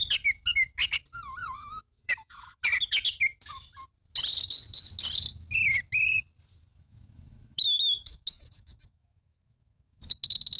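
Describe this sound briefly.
Orange-headed thrush singing a long, varied run of chirps, whistles and trills, broken by short pauses.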